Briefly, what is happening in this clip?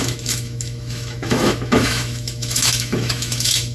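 Metal baking sheet lifted off a glass-top electric range and put back into the oven: scattered scrapes, clanks and knocks of the pan and oven.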